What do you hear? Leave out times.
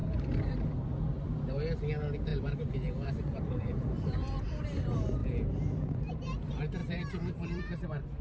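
Road and wind noise inside a moving car with its windows open, over a steady low engine rumble.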